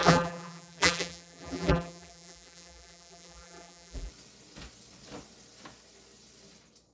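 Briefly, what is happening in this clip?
Pots, pans and containers clattering and knocking as someone rummages through a lower kitchen cupboard, with cupboard doors bumping.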